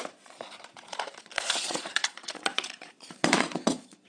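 Plastic blister packaging and its cardboard backing crinkling and clicking as a diecast car is pulled out. Irregular handling noise, with a long burst of crinkling about one and a half seconds in and another near the end.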